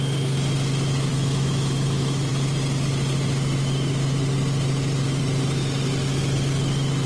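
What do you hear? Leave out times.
Helicopter in flight heard from inside the cabin: a steady engine and rotor drone with a strong low hum and a constant hiss.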